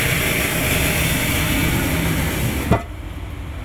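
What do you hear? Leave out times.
Sewer-jetting truck's engine and pump running with the steady hiss of a high-pressure water jet spraying inside a storm-drain well, clearing a blockage.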